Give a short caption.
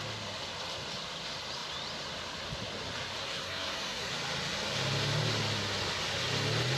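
Chevrolet Niva 4x4's engine revving up and down as it drives through deep mud, over a steady hiss. It gets louder as the vehicle approaches.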